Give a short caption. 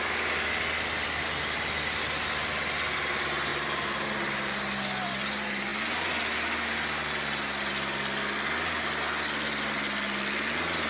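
Sonalika DI 750 III Sikander tractor's diesel engine labouring under heavy load as it drags a weighted sled through sand, with its front wheels lifting. The engine note holds steady.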